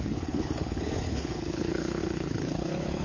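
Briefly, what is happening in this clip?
Honda dirt bike engine running under way, its pitch rising and falling again and again as the rider opens and closes the throttle.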